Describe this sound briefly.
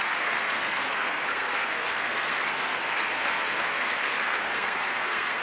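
Theatre audience applauding steadily.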